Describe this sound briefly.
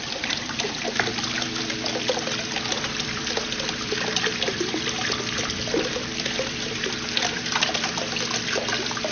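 Water from a weeping wall spilling off the ledges of its stacked stone tiles and splashing into the pool below: a steady, busy trickling patter of many small drops.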